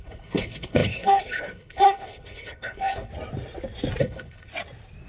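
Hand tools and metal mower-blade parts clinking and knocking, with a few short ringing taps and scattered clicks while a blade bolt is worked on.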